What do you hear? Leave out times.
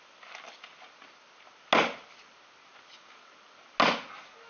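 Axe chopping wood on a chopping block.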